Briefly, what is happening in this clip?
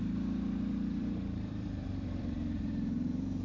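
ATV engine running under way.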